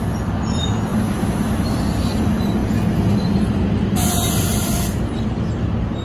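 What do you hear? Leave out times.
NJ Transit multilevel commuter coaches rolling past, a steady rumble of wheels on rail.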